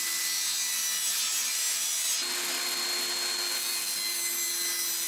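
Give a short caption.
Benchtop table saw running steadily and ripping quarter-inch Masonite hardboard, a constant motor hum and whine under the hiss of the blade.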